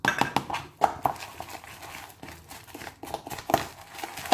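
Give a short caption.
A plastic spatula stirring a dry, seedy canary rearing-food mix in a plastic tub.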